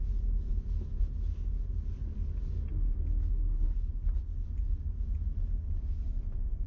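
Car cabin noise while driving: a steady low road and engine rumble that stops abruptly near the end.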